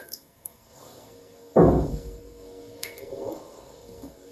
Sound effects > Other
Water drops
23s water dripping sound
dripping, water, drop